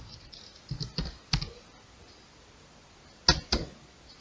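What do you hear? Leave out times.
Computer keyboard typing in short bursts of keystrokes, with single clicks and pauses between them.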